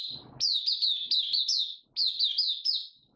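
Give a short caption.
Caged white-eye singing without pause.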